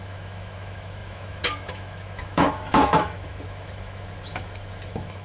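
Stainless-steel serving dish clattering as it is set down on a glass cooktop: a few sharp metallic clinks and knocks from about one and a half to three seconds in, then a couple of faint ticks, over a faint steady hum.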